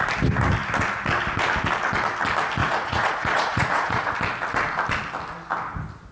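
Congregation clapping and applauding, with sharp, close hand claps standing out among the others, dying away about five and a half seconds in.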